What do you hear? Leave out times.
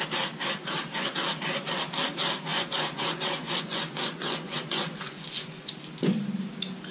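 A paper towel is rubbed back and forth along the edge of a wet canvas in quick, even strokes.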